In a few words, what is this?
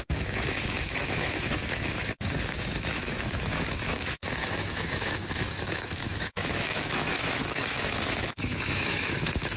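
fire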